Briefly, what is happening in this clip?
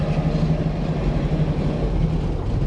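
1971 Volkswagen Beetle's air-cooled flat-four engine running as the car drives along, heard from inside the cabin, with a steady drone that comes and goes as it pulls. The engine is running smoothly, which the driver calls running great.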